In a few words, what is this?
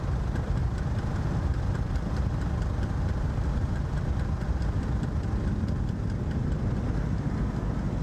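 traffic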